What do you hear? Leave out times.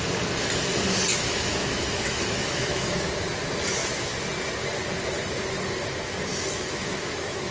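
Steam tank locomotive No. 30587, a Victorian Beattie well tank, chuffing as it pulls a train out through an underground station.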